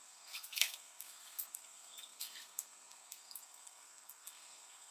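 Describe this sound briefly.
Dry corn stalks and husks rustling and crackling in short irregular spells, several times over, as they are pushed into a wood fire under a large cooking pot.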